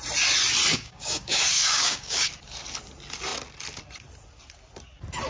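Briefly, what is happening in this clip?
Protective plastic film being peeled off a car's chrome window trim and front bumper: a series of irregular ripping strokes, some long and some short.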